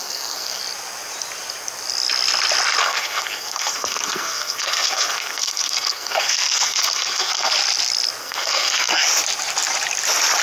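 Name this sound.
fish splashing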